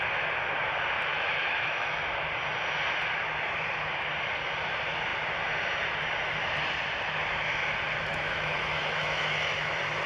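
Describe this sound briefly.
Airbus A340-300 taxiing past at low thrust, its four CFM56 jet engines making a steady rushing noise with a faint low hum underneath.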